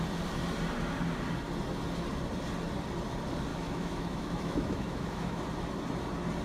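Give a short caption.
A vehicle engine running steadily.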